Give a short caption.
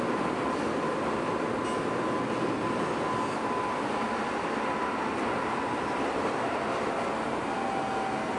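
Keio 8000 series electric train running, heard from above its Hitachi GTO-VVVF inverter: steady wheel-and-rail rolling noise with a thin, steady electric whine from the inverter-driven motors.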